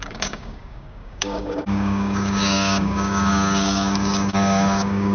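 Bench grinder with a wire brush wheel switched on about one and a half seconds in, its motor running with a steady hum. A rusty steel exhaust clamp is then held against the spinning wire wheel, giving a loud scratchy hiss for about two and a half seconds as the rust is scrubbed off.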